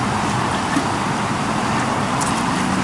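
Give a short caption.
Steady rush of a shallow stream running over rocks, with the whine of an RC rock crawler's electric motor and drivetrain as it drives through the water.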